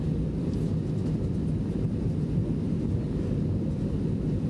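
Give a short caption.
Steady deep rumble with a low hum from a vehicle's engine and running gear, heard from inside while it moves slowly across the airport apron.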